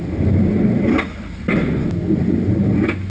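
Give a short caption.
Skateboard wheels rolling on concrete, a low rumble.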